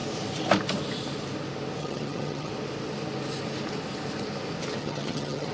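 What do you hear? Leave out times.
Sewer inspection camera and its push rod being fed through a mucky drain pipe: irregular knocks and scrapes over a steady mechanical hum.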